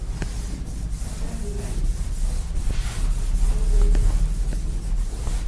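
Dry rubbing and scratching against a smart board's surface as writing on it is wiped away and written, with a few light ticks and a steady low hum underneath.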